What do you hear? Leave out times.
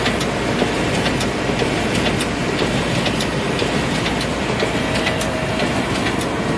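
Xerox Versant 2100 production press running a print job of #10 envelopes, feeding them through to the stacker: a steady mechanical whir with a hum and many quick clicks.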